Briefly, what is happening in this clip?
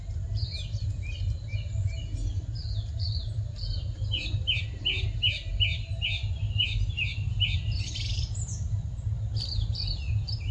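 Small birds chirping and singing.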